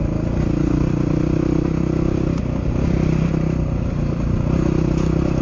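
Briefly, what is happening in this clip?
Dirt bike engine running under way on a trail, its pitch rising and falling as the rider works the throttle.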